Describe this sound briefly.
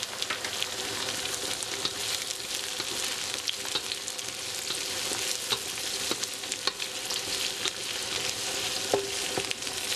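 Chopped red onion and chilies sizzling in hot oil in a stainless steel wok, with a spatula scraping and clicking against the pan as it stirs.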